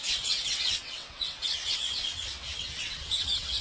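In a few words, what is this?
parakeet flock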